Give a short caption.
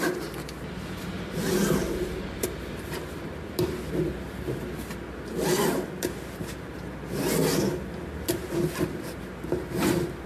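Small magnetic balls being handled: sheets of balls slid and rubbed between the fingers and against the table, with sharp clicks now and then as balls snap together.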